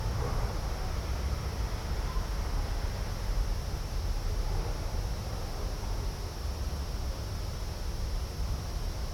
Ascolto il tuo cuore, città, I listen to your heart, city. Several chapters **SCROLL DOWN FOR ALL RECORDINGS** - Terrace August 19th afternoon in the time of COVID19 Soundscape
"Terrace August 19th afternoon in the time of COVID19" Soundscape
Chapter CXXVI of Ascolto il tuo cuore, città. I listen to your heart, city
Wednesday, August 19th, 2020. Fixed position on an internal terrace at San Salvario district Turin five months and nine days after the first soundwalk (March 10th) during the night of closure by the law of all the public places due to the epidemic of COVID19.
Start at 2:35 p.m. end at 3:15 p.m. duration of recording 40'00''
Go to Chapter CXXIV for similar situation.